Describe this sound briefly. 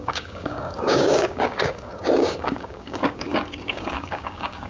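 Close-miked eating sounds: a person chewing and crunching mouthfuls of spicy-sauced octopus and noodles, with many small wet mouth clicks.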